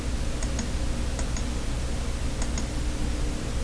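Computer mouse clicking three times, each a quick pair of faint ticks from button press and release, over a steady low electrical hum and hiss.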